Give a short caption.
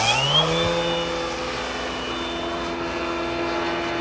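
Radio-controlled model airplane's engine running as it flies overhead.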